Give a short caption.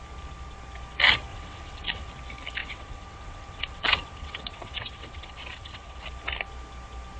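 Sticks of a bald eagle nest clicking and snapping as the eagles shift on it: scattered faint clicks.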